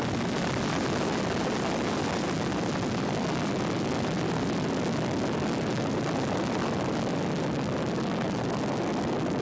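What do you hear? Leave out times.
Soyuz rocket's kerosene and liquid-oxygen engines, its four strap-on boosters and core stage at full thrust just after liftoff.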